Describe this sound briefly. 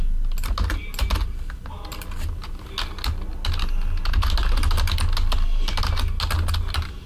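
Typing on a computer keyboard, uneven runs of key clicks with short pauses, while a spreadsheet is edited.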